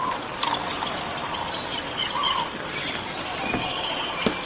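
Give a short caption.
Steady high-pitched drone of insects.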